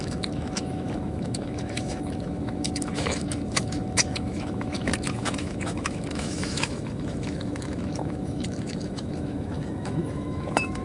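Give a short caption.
Two people eating chicken curry and rice with their hands: chewing and biting into chicken leg pieces, and fingers mixing rice on steel plates, heard as scattered small clicks and smacks.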